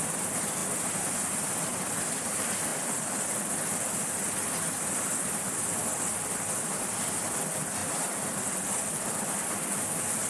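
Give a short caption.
Sikorsky S-61 helicopter running on the deck with its rotors turning: the steady, unchanging din of its twin turboshaft engines and rotors, dominated by a strong high-pitched hiss.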